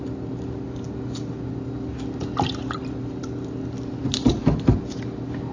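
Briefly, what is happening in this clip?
Small wet clicks and taps of a hard-boiled egg being peeled by hand and dipped in water.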